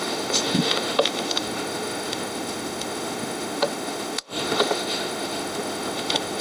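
A single sharp rifle shot from a 6.5mm Grendel carbine about four seconds in, as recorded by the scope's microphone, with the sound cutting out for a moment right after. Around it are faint scattered ticks and rustles.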